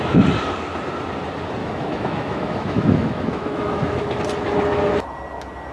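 Diesel-hauled passenger train running past on the rails, with a couple of heavy thumps from the wheels. It cuts off suddenly about four and a half seconds in to a much quieter background with a faint steady tone.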